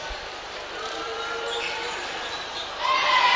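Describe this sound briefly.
Basketball arena sound during play: voices of players and crowd echoing in a large hall, with a few basketball bounces on the hardwood court.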